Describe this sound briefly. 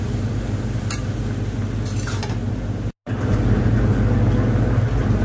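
Metal spatula stirring chopped bottle gourd stalks and leaves in a steel pan, with scattered scrapes and clinks against the pan and a faint sizzle, over a steady low hum.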